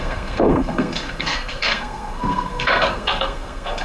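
Irregular knocks, clacks and scrapes of metal and wood at a clog-copying machine as the wooden clog blank in it is worked. There is a short squeak a little past halfway.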